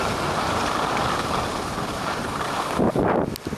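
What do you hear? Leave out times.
Steady rushing of wind on the microphone mixed with skis hissing over packed snow during a downhill run.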